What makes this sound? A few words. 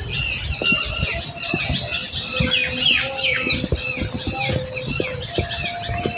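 insects and birds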